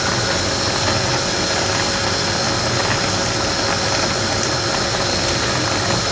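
Pieces of pollock fillet and onion frying in sunflower oil in a pan over high heat: a steady, even sizzle.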